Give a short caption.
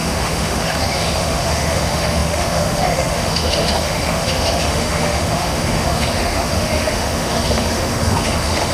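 Steady ambient background hiss with faint, short high chirps scattered through it.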